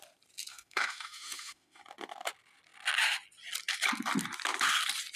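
Clear plastic and foil wrapping crinkling and tearing as a pack of matchboxes is unwrapped by hand, in irregular bursts that are loudest and busiest in the second half.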